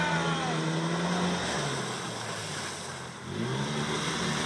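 Side-by-side UTV's engine running as it ploughs through deep muddy water. It fades and drops in pitch about three seconds in, then revs back up.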